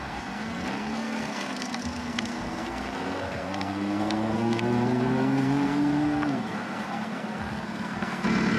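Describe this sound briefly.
Engine-swapped, turbocharged Porsche 911 accelerating hard.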